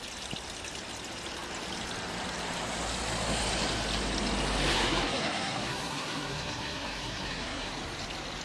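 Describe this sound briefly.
Cars driving past on a street one after another, each swelling and fading away, over a steady wash of road traffic noise.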